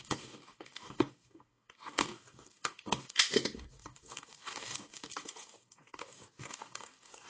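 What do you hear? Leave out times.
Trading-card hobby boxes being unpacked by hand: cardboard shifting and knocking, and plastic shrink-wrap crinkling and tearing as it is peeled off a box, in irregular rustles and taps.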